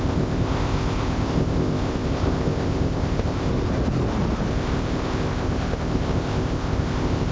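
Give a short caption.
Steady wind rumble on the microphone of a GoPro mounted on a moving Kia Cerato, mixed with the car's road noise while driving at speed.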